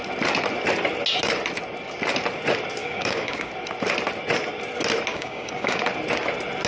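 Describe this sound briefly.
Automatic wire-forming machine bending steel wire into belt buckle frames, running with rapid, repeated metallic clacks over a steady tone.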